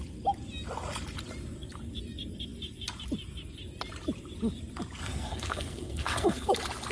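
Shallow water splashing and sloshing as a person wades and gropes with his hands through a flooded grassy field, with a flurry of quick splashes and plops near the end.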